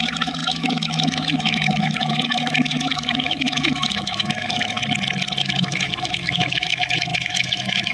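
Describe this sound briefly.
A stream of water pouring and splashing into an earthenware jar.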